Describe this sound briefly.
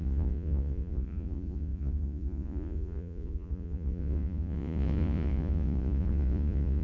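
Wind rushing over the selfie-stick camera's microphone during a tandem paraglider flight, a loud low rumble that swells and eases in long waves as the glider turns through the air.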